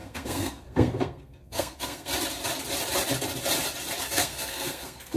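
Close-miked eating: crackly chewing and crunching of food, with a dull thump about a second in.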